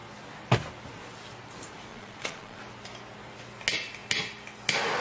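A sharp knock about a second in and a few lighter clicks as a Bernzomatic propane torch is handled, then near the end the torch lights and its flame hisses steadily.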